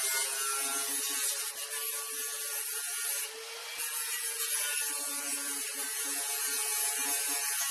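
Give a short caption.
Electric angle grinder with a flap disc grinding rust off the sheet steel of a VW bus apron, cleaning the metal before welding.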